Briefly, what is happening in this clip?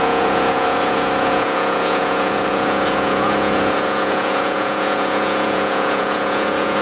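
Ski boat's engine running steadily at towing speed under load, pulling a barefoot water skier, over a steady rush of noise from the wake and the wind.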